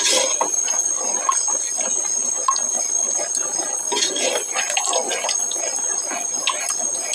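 A spoon stirring a thin milk and cornstarch sauce in a metal saucepan: soft scraping and swishing, with two sharp ticks of the spoon against the pan about one and a half and two and a half seconds in.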